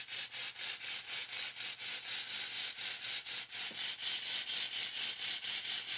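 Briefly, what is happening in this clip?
Stuart Double 10V twin-cylinder model steam engine running on compressed air. It starts as a steady rush of air.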